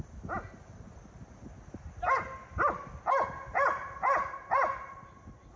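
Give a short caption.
Dog barking in short, sharp barks.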